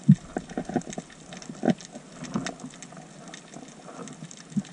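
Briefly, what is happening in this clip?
Underwater ambience recorded on a speargun-mounted camera: irregular clicks and knocks over a faint hiss.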